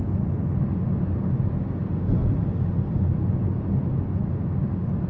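A steady low rumble of background noise, like a field recording, with a short sharp click about two seconds in and another near the end.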